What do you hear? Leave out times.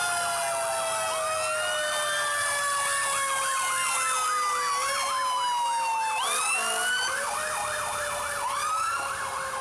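Several emergency vehicle sirens from the fire engine and emergency SUVs sounding together.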